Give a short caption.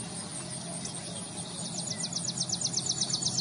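Outdoor nature ambience: a steady, high, fast insect trill throughout.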